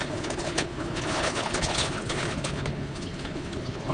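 A quick run of sharp clicks and light rattles over a steady hiss inside a howitzer's armoured turret, dying away after about three seconds.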